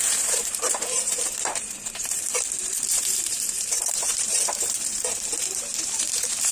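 Banana-leaf parcels of hilsa fish frying in a little refined oil in a pan: a steady high sizzle with irregular crackles and light clicks as the parcels are turned with metal tongs.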